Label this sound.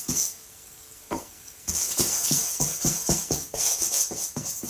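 paintbrush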